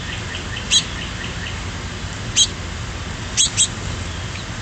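Four short, sharp bird chirps: one about a second in, one past the middle, and a quick pair near the end. Under them, in the first second and a half, runs a faint series of high, evenly spaced chip notes from another small bird.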